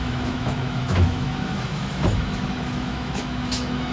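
Narrow-gauge electric train standing with its equipment running: a steady electrical hum. A couple of soft knocks come about one and two seconds in, and two sharp clicks come near the end.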